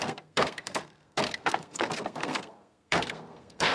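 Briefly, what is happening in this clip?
A hammer striking and breaking out rotted, rusted sheet-metal roofing. Irregular sharp knocks in quick runs, with cracking and crumbling as pieces come away.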